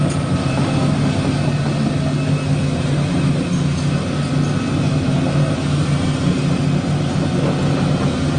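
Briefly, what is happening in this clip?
Diesel engine of a Volvo tracked excavator running steadily.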